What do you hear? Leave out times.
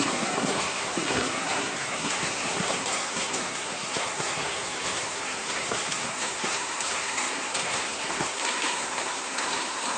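Steady rain falling on flat concrete rooftops and standing puddles: an even hiss of water dense with individual drop ticks.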